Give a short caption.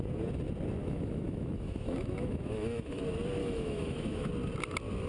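Two-stroke Honda dirt bike engine, heard from a helmet camera, revving up and down through the gears.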